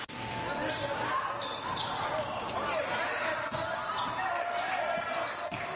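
Basketball game sound in a gymnasium: the ball bouncing on the hardwood court amid players' and spectators' voices and shouts, echoing in the hall.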